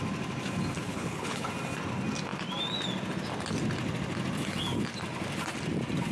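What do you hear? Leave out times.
Small gasoline engine on a walk-behind curb-striping paint sprayer running steadily.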